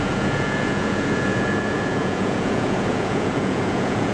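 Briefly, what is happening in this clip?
Aérospatiale Gazelle helicopter in cruise flight, heard inside the cabin: the steady roar of its Turbomeca Astazou turboshaft and rotors.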